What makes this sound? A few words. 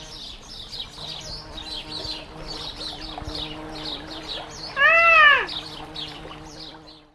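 birds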